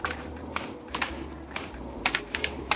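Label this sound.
clicks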